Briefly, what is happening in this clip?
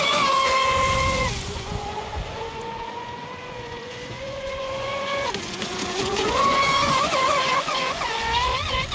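Pro Boat Sonicwake 36 RC speedboat with a Lepard 4074 1800 kV brushless motor.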